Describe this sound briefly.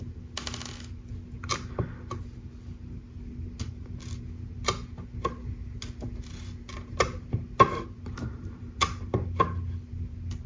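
Small round plastic LEGO tiles clicking as they are pressed onto a baseplate's studs one by one and picked out of a loose pile: irregular light clicks and taps over a faint steady hum.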